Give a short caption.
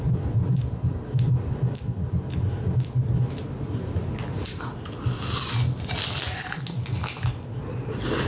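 Close-up biting and chewing of a candy apple.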